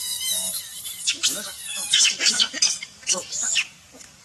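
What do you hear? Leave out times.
Young macaque screaming in shrill, wavering cries of distress while being pinned down by another monkey.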